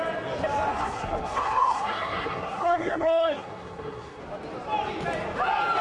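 Spectators' voices shouting and calling out over a steady hubbub in a large hall during a boxing bout, with a few faint knocks.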